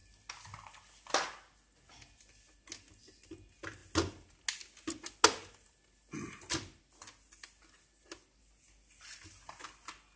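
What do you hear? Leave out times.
Irregular clicks and knocks of patch-lead plugs being handled and pushed into the sockets of a Scientech 2153 PCM trainer board.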